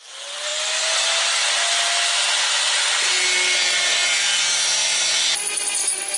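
A power tool starts up and runs steadily under load, with a faint whine rising in pitch over the first couple of seconds. About five and a half seconds in, the sound changes abruptly and turns higher and harsher.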